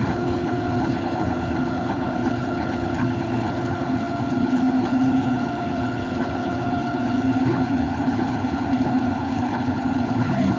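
Stepper motors of a homemade chocolate 3D printer whining as the extruder head moves over the bread, a mix of steady tones whose pattern shifts with each move, with brief gliding pitches near the end.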